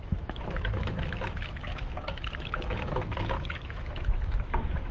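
Rainwater pouring out of a metal gutter downspout and splashing onto wet pavement in an irregular, steady gush.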